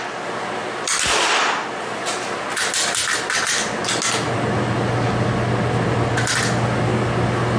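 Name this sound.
rifle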